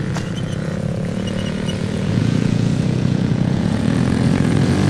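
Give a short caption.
Several small kids' dirt bikes running on a motocross track, their engines revving up and easing off as the riders throttle and let off.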